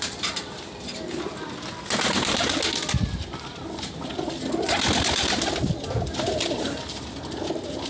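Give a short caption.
Pakistani high-flyer pigeons cooing in their loft.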